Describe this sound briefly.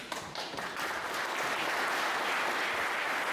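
Audience applauding.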